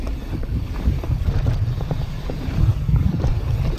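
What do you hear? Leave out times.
2018 YT Tues carbon downhill mountain bike descending a dirt and rock trail at speed: continuous tyre rumble on dirt with a constant clatter of chain and suspension knocks over the bumps, and wind on the action camera's microphone.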